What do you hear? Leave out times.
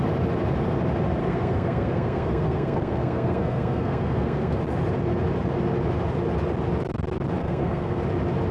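Kenworth W900L semi truck heard from inside the cab while driving: a steady engine drone with road noise that holds an even level throughout.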